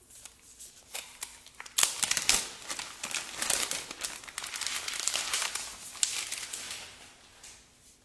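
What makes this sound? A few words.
wrapping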